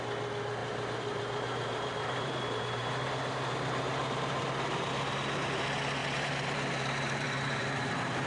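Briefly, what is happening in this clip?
Scania 141's 14-litre V8 diesel running under light load as the tractor unit drives by and pulls away. The engine note is fairly steady.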